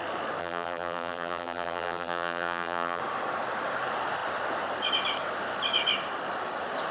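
Steady outdoor background noise, with small birds chirping: a short high chirp repeated every half second to a second, and two lower double chirps a little after the middle.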